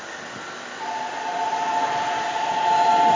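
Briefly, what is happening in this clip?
JR Central 313-series electric train pulling out and passing close by, getting louder.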